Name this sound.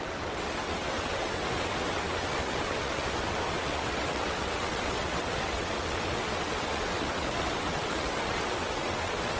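noise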